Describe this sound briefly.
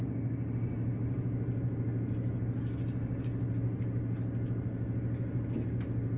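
Underfloor Cummins diesel engine of a Class 185 diesel multiple unit running steadily under power as the train pulls away, a loud low drone at an unchanging pitch, with faint clicks and rattles now and then.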